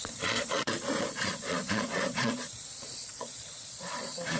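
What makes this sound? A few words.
machete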